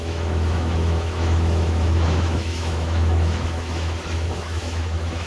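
Small boat's outboard motor running under way, a loud steady low hum, with water rushing past the hull and wind on the microphone. It comes in abruptly just after the start.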